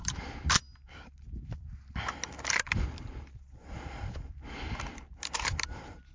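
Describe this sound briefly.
Footsteps crunching through dry scrub and brush, with rustling and irregular sharp clicks and knocks.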